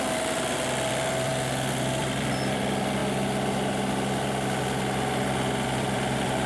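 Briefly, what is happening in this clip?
Kubota compact tractor's diesel engine running steadily under load as it pulls a rotary tiller through flooded paddy mud.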